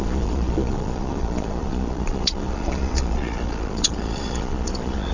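Car engine idling, a steady low hum heard inside the cabin, with two sharp clicks near the middle.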